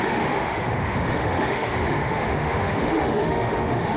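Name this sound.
train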